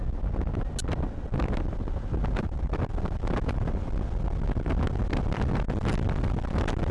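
Loud wind buffeting on the microphone of an electric scooter riding at speed, accelerating hard from about 65 to 90 km/h, with constant low rumble and irregular gusty thumps.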